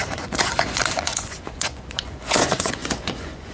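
Foil wrapper of an opened Pokémon booster pack crinkling as the cards are pulled out, with a loud rustle at the start and then a few shorter, irregular crinkles.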